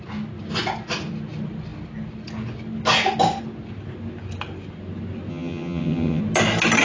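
Wooden spatula knocking and scraping against a metal wok of chicken in broth: a few light clicks, then two short clusters of sharp clacks, about three seconds in and near the end, over a low steady hum.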